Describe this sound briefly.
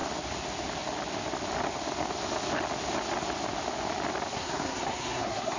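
Force 5 to 6 wind buffeting the microphone aboard a container ship in rough sea, a loud steady rush mixed with the hiss of the bow wave breaking.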